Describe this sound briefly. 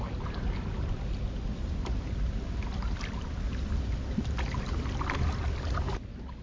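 Wooden paddle dipping and pulling through river water as a canoe is paddled.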